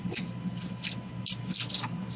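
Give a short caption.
Trading cards being handled and slid against one another by hand.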